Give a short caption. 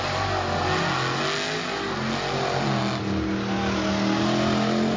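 Lifted mud-bog pickup truck's engine revving hard at full throttle as the truck launches and plows through the mud pit. The engine note climbs in pitch at the launch, dips.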